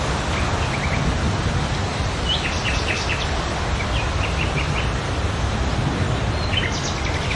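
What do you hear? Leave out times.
Wind blowing through trees with leaves rustling, a steady noise with a low rumble underneath.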